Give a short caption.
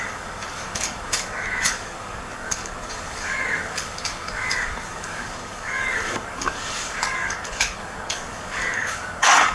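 Plastic toy pieces being handled.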